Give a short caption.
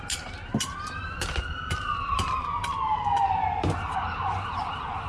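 A siren wailing, its pitch gliding slowly up and down. A few sharp knocks come through as a hand trowel strikes the plastic tub while scooping soil.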